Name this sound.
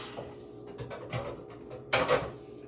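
water tap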